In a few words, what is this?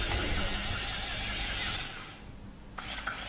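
toy motor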